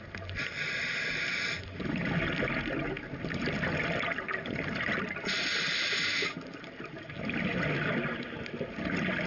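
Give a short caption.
Scuba diver breathing through a regulator underwater.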